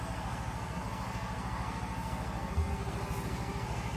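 An engine running steadily at idle with an even low pulse, and a single dull thump about two and a half seconds in.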